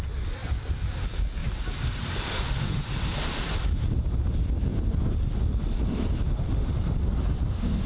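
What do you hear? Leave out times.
Wind buffeting the microphone with a heavy low rumble.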